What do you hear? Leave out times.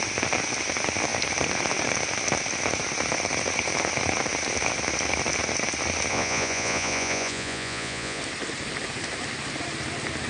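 Heavy rain falling steadily on floodwater and foliage.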